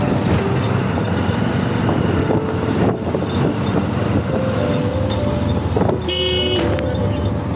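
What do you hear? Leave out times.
Auto-rickshaw ride: steady engine and road noise from inside the moving vehicle.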